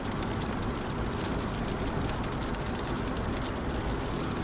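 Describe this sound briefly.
Inside a car's cabin while driving in the rain: a steady rumble of engine and road noise, with fine rain patter on the car throughout.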